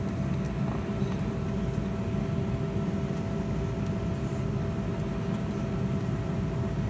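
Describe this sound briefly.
Steady cabin noise of an Embraer 190 jet on approach, heard inside the cabin by a window over the wing: the even low rush of its two GE CF34-10E turbofans and the airflow.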